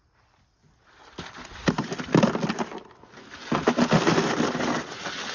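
Freshly boiled blue crabs tumbling out of a perforated aluminium boil basket into a plastic ice chest: a loud rattling clatter of shells on metal and plastic. It starts about a second in and comes in two pours before it tails off.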